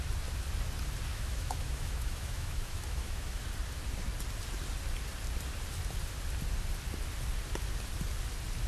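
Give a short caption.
Steady wind noise in a snowy forest, rumbling on the microphone, with a few faint scattered ticks.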